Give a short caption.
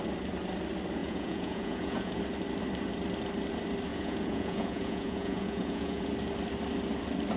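Borewell drilling rig running steadily under load: a continuous engine and compressor drone mixed with the rush of water and rock cuttings blasting out of the bore's discharge spout.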